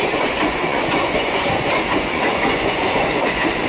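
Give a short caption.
Express passenger train's coaches passing at high speed right beside the platform: a continuous rumble with rapid clattering of wheels over rail joints.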